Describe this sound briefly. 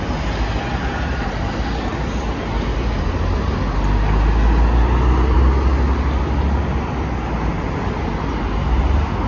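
Road traffic.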